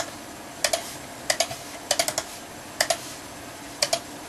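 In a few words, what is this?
computer keyboard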